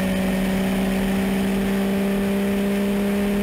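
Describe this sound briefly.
MEV Rocket's engine running hard at speed on track, loud and near-constant in pitch.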